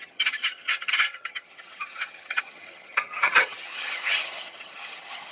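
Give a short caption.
Metal handling of a folding stainless-steel camping gas stove: repeated clicks, rattles and scrapes as its legs and panels are unfolded and set on a wooden tabletop.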